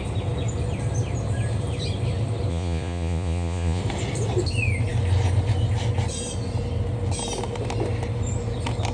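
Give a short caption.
Pet budgerigars chirping: short, quick downward chirps, scattered and in little runs, over a steady low hum.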